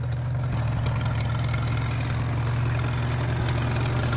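1944 Farmall A tractor's four-cylinder engine running steadily as the tractor is driven slowly in low gear.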